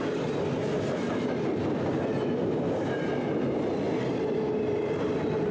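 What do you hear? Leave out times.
Double-stack intermodal container train rolling past at close range: a loud, steady rumble of wheels on rail, with a steady whine running through it.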